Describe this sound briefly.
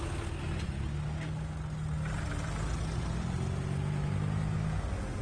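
Vintage tractor engines running at low speed as several tractors drive past one after another, the engine note shifting as each one passes.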